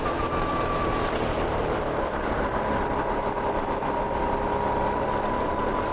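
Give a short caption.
Go-kart engine running hard from the driver's seat, its pitch slowly rising and falling as the throttle is worked through corners and straights.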